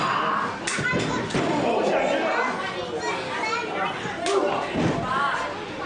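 Several thuds of wrestlers' bodies hitting the mat of a wrestling ring, about a second in and again near the end, over a small crowd shouting and cheering in a hall.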